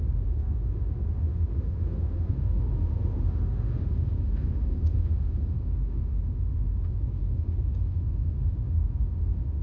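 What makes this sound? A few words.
car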